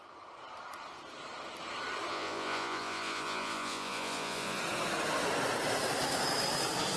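Airbus A321 jet airliner on final approach with gear down, passing low overhead. Its jet engine noise swells to its loudest about five and a half to six and a half seconds in, with a steady high whine, then starts to fade as its pitch drops.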